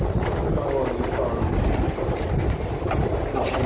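Indistinct voices of several people talking in the background, with a few sharp clicks and low thumps from handling nearby.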